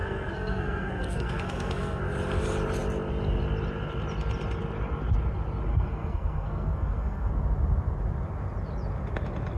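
Outdoor ambience in an open field: a steady low rumble, with two short, sharp thumps about four and a half and five and a half seconds in.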